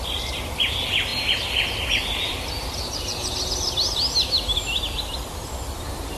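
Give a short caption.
Songbirds singing in several overlapping phrases of chirps and fast trills, over a low rumble of wind on the microphone.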